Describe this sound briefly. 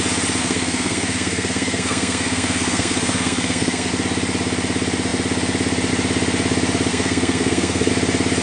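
Large log bandsaw mill running steadily, its drive giving a constant machine hum.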